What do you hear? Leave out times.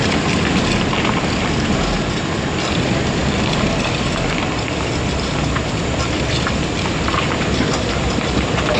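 Boat trailer carrying a Sea-Doo Switch pontoon boat being towed slowly over pavement: steady rolling road rumble and wind.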